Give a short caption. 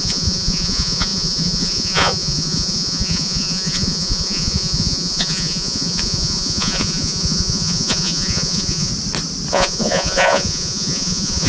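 Steady high chirring of crickets and other insects, with scattered clinks and knocks of camp cookware and utensils as coffee is made.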